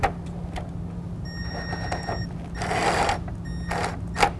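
Cordless drill/driver run slowly in two short spurts, a thin high motor whine, backing 10 mm nuts off the grille's plastic studs. Sharp clicks of the tool and plastic, and a brief louder rush of noise about three seconds in.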